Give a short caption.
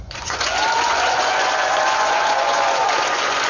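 Theatre audience applauding.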